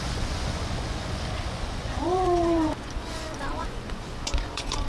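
Wind rumbling on the microphone, with one short pitched vocal call that rises and falls about halfway through, a fainter one just after, and a few sharp clicks near the end.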